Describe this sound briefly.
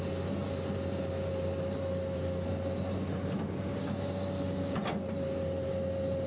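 Huina 1594 RC excavator running its motors while it works the boom and bucket.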